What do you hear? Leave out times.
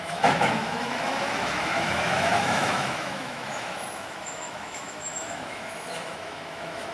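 Volvo side-loader garbage truck at work.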